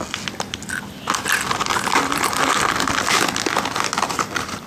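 Plastic snack wrapper crinkling and crackling as it is handled and opened by hand: a few scattered crackles at first, then a dense run of crinkling from about one and a half seconds in.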